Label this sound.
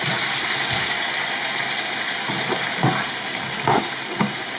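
frying pan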